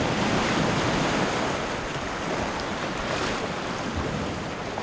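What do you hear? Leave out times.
Small waves breaking and washing over a sandy, pebbly shoreline right at the microphone, a steady wash of surf.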